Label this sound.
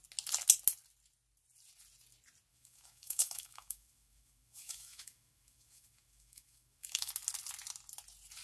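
slime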